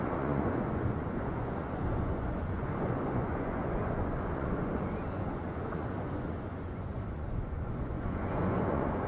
Unnamed Road, Gdańsk, Poland - Mewia Łacha 1
6 August 2017